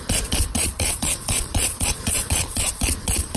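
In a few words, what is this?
wire brush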